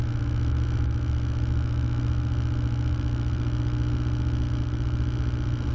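Cessna 172M's Lycoming four-cylinder engine and propeller droning steadily in flight, heard inside the cabin.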